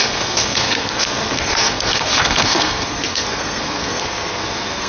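A quick, irregular run of light clicks and scuffs close to the microphone over a steady hiss. The clicks stop about three and a half seconds in, leaving only the hiss.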